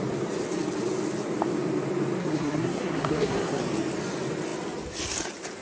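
A mass of honeybees (Apis mellifera) buzzing steadily as a colony is opened for the honey harvest, the buzz easing off about five and a half seconds in.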